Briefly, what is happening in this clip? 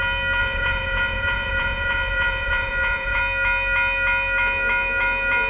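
VIA Rail passenger train of LRC coaches passing over a level crossing.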